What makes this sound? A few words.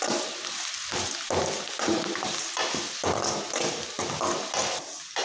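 stirring frying food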